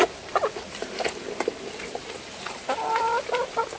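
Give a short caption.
Hens clucking softly.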